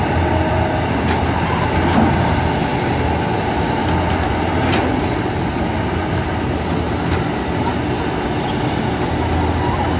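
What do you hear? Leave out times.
Komatsu D31A bulldozer's diesel engine running with a steady low drone that swells and eases under load, with scattered sharp metallic knocks.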